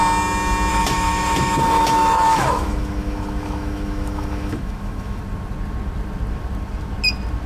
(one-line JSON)
{"title": "Aldwarke Lane, Rotherham, hot drinks dispenser", "date": "2010-07-06 18:14:00", "description": "Hot drinks dispenser", "latitude": "53.45", "longitude": "-1.33", "altitude": "27", "timezone": "Europe/London"}